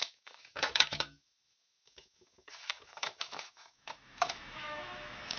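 A paper envelope being slit open with a letter opener and handled: short bursts of paper rustling and tearing, loudest about half a second in, with more scattered crinkles after. A steady low hum comes in about three and a half seconds in.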